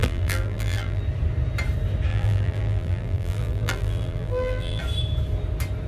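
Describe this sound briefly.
Busy street-food stall: sharp metal clinks and taps of utensils over a steady low traffic rumble, with faint voices in the background.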